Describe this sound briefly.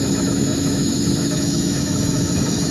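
Night-time crickets chirping steadily in the background, with a faint low steady hum underneath.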